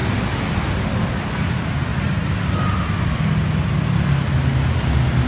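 Busy city road traffic: car, taxi and bus engines running with steady tyre and road noise, a low engine hum swelling a little midway.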